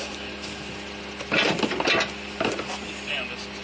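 A steady low engine hum runs under two loud clattering knocks about a second and a half and two seconds in, then a few lighter knocks, as trash is handled at a dirty metal container.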